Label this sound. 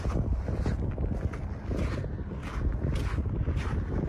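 wind, footsteps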